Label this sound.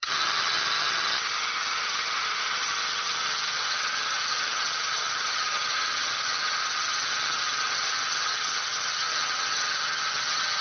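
belt sander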